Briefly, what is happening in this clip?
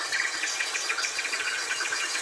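Chorus of many songbirds singing at once, with short chirps and rapid trills overlapping throughout.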